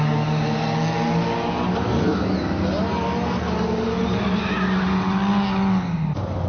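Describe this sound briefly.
A car doing donuts, its engine held at high revs and its tyres squealing as they spin and slide on the pavement.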